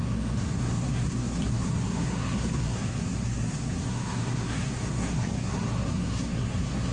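A steady low hum, with faint scratches and ticks of gloved hands digging through loose, dry soil.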